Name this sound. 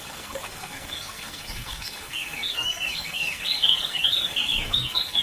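birds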